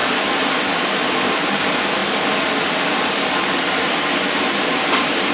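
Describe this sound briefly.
Kitchen range hood exhaust fan running with a steady whoosh.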